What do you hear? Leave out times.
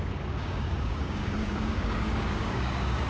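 Steady low rumble of traffic and construction-site machinery.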